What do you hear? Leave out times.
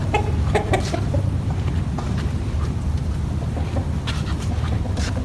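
Domestic hens clucking quietly.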